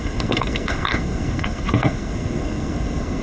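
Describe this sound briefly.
Plastic Glue Dots roll dispenser clicking and tapping as it is handled to apply a glue dot and set down on the cutting mat.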